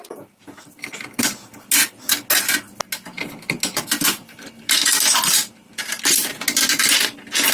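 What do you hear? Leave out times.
Clicks, taps and rustling of computer cables and plastic connectors being handled, routed and plugged in against a metal PC case.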